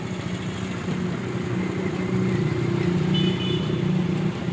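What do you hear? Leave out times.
A steady low engine drone that grows gradually louder, with indistinct voices faintly in the background.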